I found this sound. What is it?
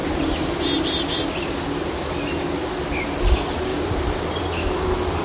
Andes NY Hike
Taken using Voice Record Pro on an iPhone 11 Pro. During a hike in rural New York State on a warm summer morning. Not completely out of the way, so occasional vehicles may be heard.
ambiance, ambience, ambient, birds, countryside, field-recording, nature, rural, summer